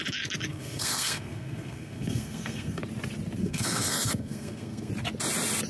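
Aerosol can of wasp and hornet spray fired in several short hissing bursts, each about half a second long.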